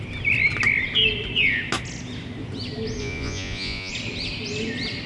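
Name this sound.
plastic packaging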